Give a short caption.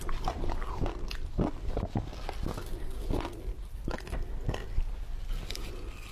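A block of frozen shaved ice being bitten and chewed, crunching in the mouth in many irregular sharp crunches.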